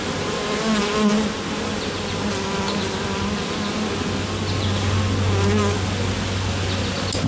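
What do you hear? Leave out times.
Honey bees buzzing around an opened hive: a steady low hum from the colony, with single bees flying close past the microphone in wavering, rising and falling tones. The colony is defensive, a little jumpier than the beekeeper would like, and bees keep flying at his hands.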